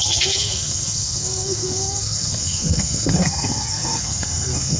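Steady high drone of an insect chorus, crickets or cicadas, with a loud burst of about five rapid chirps right at the start. A few faint short low calls follow in the first couple of seconds, and there are soft knocks about three seconds in.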